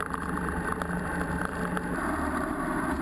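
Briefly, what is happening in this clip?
Motorcycle engine running while riding, with heavy wind noise on a bike-mounted microphone.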